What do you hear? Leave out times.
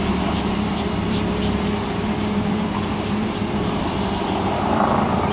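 A steady mechanical hum with one strong low held tone, like a motor or fan running.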